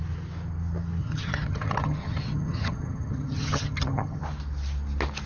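Pages of a picture book being turned and handled: soft paper rustles, with a sharp tap about four and a half seconds in, over a steady low hum.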